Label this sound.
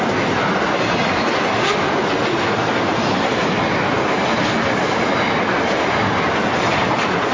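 freight train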